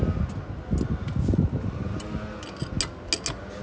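A low rumble, with a series of sharp metallic clinks in the last second and a half: a steel spanner knocking against the metal trailer hitch arm of a small electric bike.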